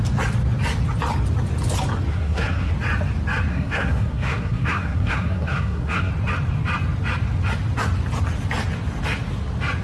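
American Bully dog panting hard in quick rhythmic breaths, about two a second, as it hangs by its jaws from a spring-pole ring toy. A steady low rumble runs underneath.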